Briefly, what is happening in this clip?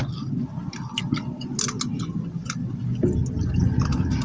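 Close-up chewing of a taco: scattered small, sharp mouth clicks and smacks over a faint low rumble.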